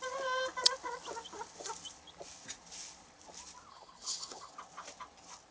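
Broody hen calling: a long drawn-out note held on one pitch for about a second, breaking into a run of shorter notes, then soft quick clucks.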